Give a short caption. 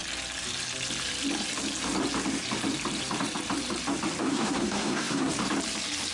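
Chicken pieces sizzling skin-side down in olive oil in a frying pan over low heat.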